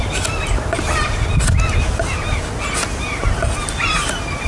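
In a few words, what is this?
knife on wood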